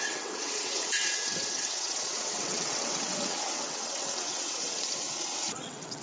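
Butter sizzling and bubbling on a hot iron tawa around a frying aloo tikki (potato patty), a steady hiss. A steel spatula gives a few light clicks against the griddle.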